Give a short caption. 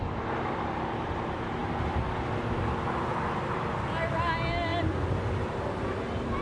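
Cars driving slowly past with a steady low rumble of engines and traffic.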